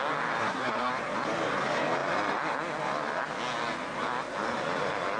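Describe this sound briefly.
A pack of 250cc two-stroke motocross bikes racing close together, many engines overlapping, their pitch rising and falling as the riders rev and shift through a corner.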